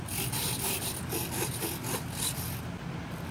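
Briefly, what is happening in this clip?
A string of short rasping buzzes from the model plane's servos as the control surfaces are worked in a radio check.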